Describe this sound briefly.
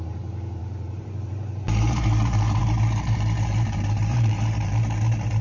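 Turbocharged fourth-generation Chevrolet Camaro's engine idling.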